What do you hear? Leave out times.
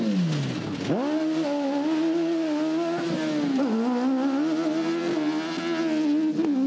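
Autocross buggy's racing engine at high revs on a dirt track, its pitch climbing and falling with throttle and gear changes.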